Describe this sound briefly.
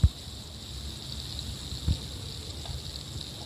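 Lentil kabab patties sizzling as they shallow-fry in hot oil in a frying pan. The sizzle grows as more patties go in.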